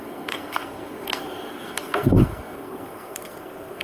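Small plastic clicks and rattles of wire connectors being handled and pushed onto the sockets of an AC controller circuit board, with one louder dull thump about two seconds in.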